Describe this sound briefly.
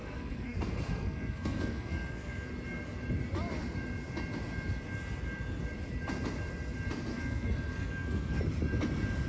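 Freight train cars, gondolas and autoracks, rolling past at close range: a continuous rumble and clatter of steel wheels on the rails, with a thin steady high tone over it.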